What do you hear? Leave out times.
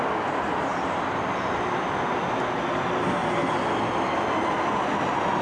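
Northern Class 323 electric multiple unit running into the station and slowing: steady rumble of wheels on the rails.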